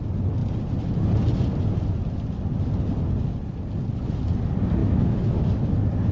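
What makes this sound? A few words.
wind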